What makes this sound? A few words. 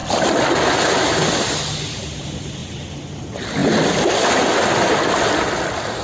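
waves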